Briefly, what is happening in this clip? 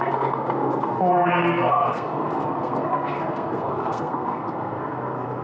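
Doubles tennis point on a hard court.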